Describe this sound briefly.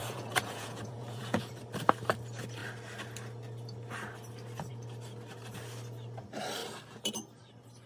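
Kraft paperboard takeout box handled and its folded flaps pulled open.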